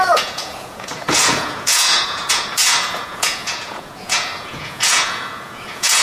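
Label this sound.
rooster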